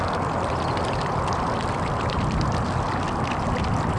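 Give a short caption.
Small pond fountain splashing steadily: a continuous rush of falling water flecked with fine droplet patter.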